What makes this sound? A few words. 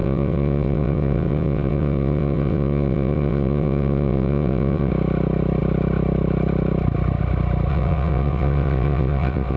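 ATV engine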